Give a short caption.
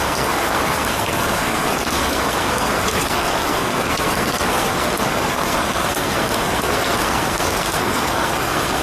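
Steady rain: an even hiss with scattered single drops ticking sharply.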